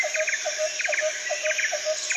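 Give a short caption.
Tropical forest ambience.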